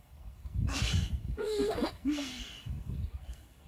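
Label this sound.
child voice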